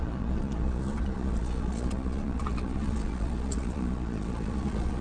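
Steady low rumble of a running car, heard from inside the cabin.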